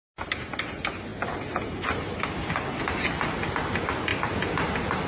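A run of short, sharp clicks at a fairly even pace, about three a second, over a steady low hiss.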